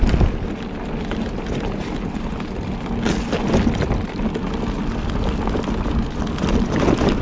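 Tyres of a loaded Salsa Fargo bikepacking bike rolling over a dirt forest track strewn with leaves: a steady gritty rolling noise with many small clicks and ticks.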